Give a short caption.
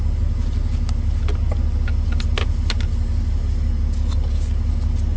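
Small clicks and taps of a plastic pry tool working against an iPhone logic board and its metal shield.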